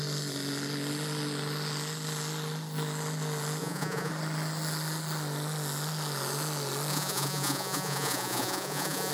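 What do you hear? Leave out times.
A pulling tractor's engine running hard at high, steady revs under full load.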